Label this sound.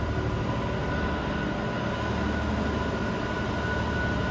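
freight train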